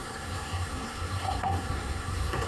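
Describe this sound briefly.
Pots simmering on a stove, a steady watery hiss over a low hum.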